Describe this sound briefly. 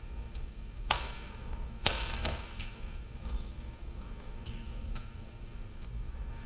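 Badminton rally: sharp racket strikes on the shuttlecock at irregular intervals.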